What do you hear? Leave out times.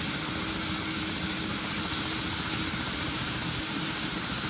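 MBB/Kawasaki BK 117 twin-engined helicopter running on the ground with its main rotor turning, a steady turbine whine over the rotor noise.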